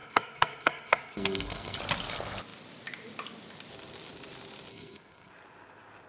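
About five quick knife chops in a row, then food frying in hot oil: a loud sizzle and bubbling that drops to a quieter sizzle in steps, cutting off abruptly near the end.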